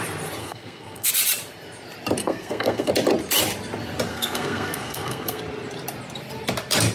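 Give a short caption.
Hand tools clinking and knocking on metal engine parts around the alternator.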